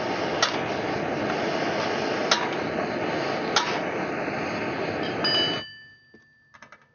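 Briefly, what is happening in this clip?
Torch flame running steadily as it heats the pulley on a mower engine's crankshaft to free it.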